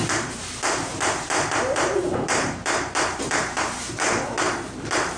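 Chalk tapping and scratching on a blackboard as a line of writing is put down: a quick, even run of sharp taps, about three a second.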